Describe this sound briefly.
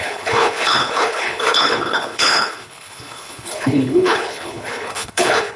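Metal spatula stirring and scraping thick tomato-masala gravy in a frying pan: a run of irregular scrapes and knocks of the blade against the pan.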